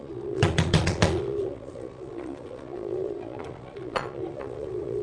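Domestic pigeons cooing repeatedly, with a quick series of about five knocks on a wooden door about half a second in.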